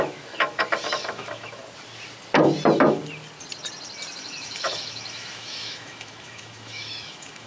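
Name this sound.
metal parts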